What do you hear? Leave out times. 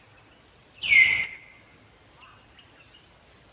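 An animal calling.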